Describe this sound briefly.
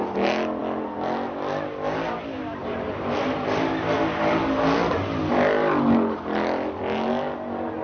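Car engine revving hard, its pitch rising and falling over and over, with tyres squealing as the car spins donuts in a burnout. A crowd is shouting around it.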